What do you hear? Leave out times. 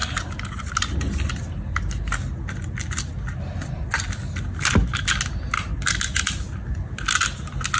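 Plastic case of a miniature circuit breaker being worked apart by hand: a run of small clicks, snaps and scrapes.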